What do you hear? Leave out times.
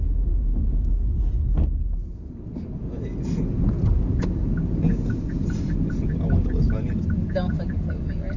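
Steady low road and engine rumble inside a moving car's cabin.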